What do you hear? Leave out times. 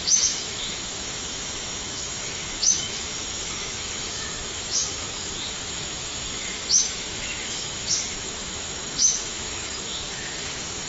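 Steady high-pitched insect drone.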